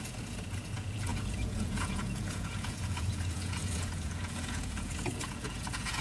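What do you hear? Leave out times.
Day-old quail chicks moving and pecking about, a faint patter of many small light clicks.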